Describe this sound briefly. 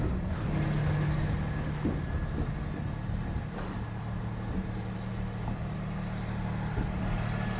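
Garbage truck engine running steadily, with general cab and road noise.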